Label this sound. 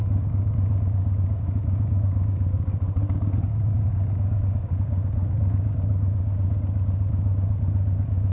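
motorcycle engine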